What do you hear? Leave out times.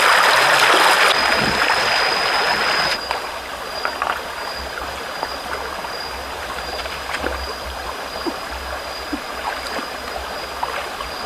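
Shallow rocky stream running over stones, with a thin steady high tone throughout.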